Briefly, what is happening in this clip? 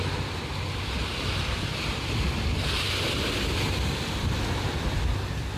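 Small waves breaking and washing up a sandy beach, with wind buffeting the microphone.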